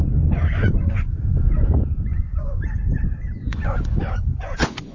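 Rabbit hounds baying as they run a rabbit's trail, several calls overlapping, over a low rumble. A sharp snap sounds near the end.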